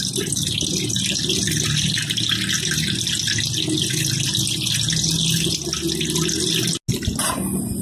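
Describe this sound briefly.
Water pouring steadily and splashing into a partly filled concrete fish pond as it is refilled.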